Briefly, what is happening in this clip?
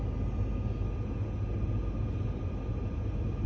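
Steady low rumble with a faint steady whine over it: the cockpit background noise of a Boeing 747-400 flight simulator sitting on the ground.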